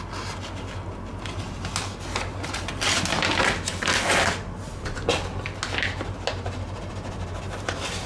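Clear plastic vacuum-sealer bag crinkling and rustling in irregular bursts as it is held open and handled, busiest from about two to four and a half seconds in.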